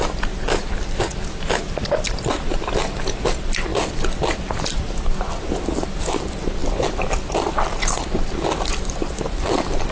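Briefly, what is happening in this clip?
Close-up chewing of spicy raw-oyster salad with crisp vegetable strips: a steady run of crunchy bites and wet clicks.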